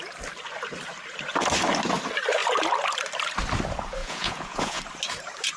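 Rustling and handling noises, loudest about a second in, followed by a few short sharp clicks near the end.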